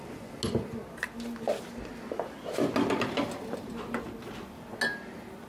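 A portafilter being tamped and locked into the group head of an espresso machine: a string of separate metal clanks and clicks about a second apart, the loudest near the end, as glass shot glasses are set on the metal drip tray.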